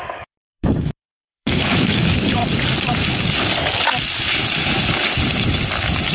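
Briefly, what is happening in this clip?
Boots descending loose scree.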